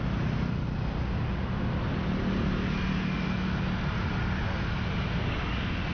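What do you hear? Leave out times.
Busy city street traffic: a steady din of vehicle engines and tyres.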